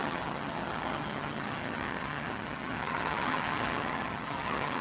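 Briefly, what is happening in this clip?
Kawasaki motorcycle engine idling.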